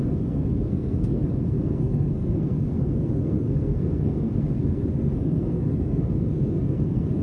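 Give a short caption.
Airliner engine noise: a steady low roar that holds the same pitch and level throughout.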